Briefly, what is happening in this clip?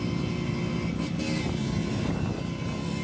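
Small dirt bike engine running steadily as the bike is ridden along.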